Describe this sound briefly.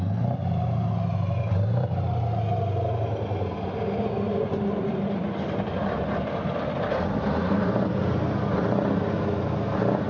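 Scania T530 V8 truck with open exhaust flaps driving past.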